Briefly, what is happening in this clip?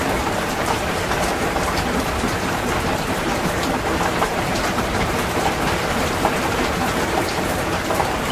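Steady rainfall: an even, continuous hiss dense with many small, close drop impacts, holding the same level throughout.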